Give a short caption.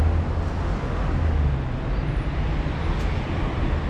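Steady city road traffic: cars driving past on a boulevard, with a continuous low rumble.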